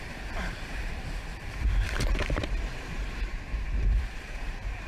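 Whitewater rapids rushing and breaking against an inflatable raft, heard close up through an action camera with rumbling buffeting on the microphone. A brief burst of sharp knocks comes about two seconds in.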